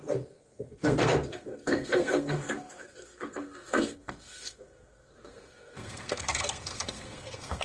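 Metal clanks and handling knocks from a steel riding-mower deck being turned over and worked on, with one loud clank about half a second in and quieter knocks and rattles after.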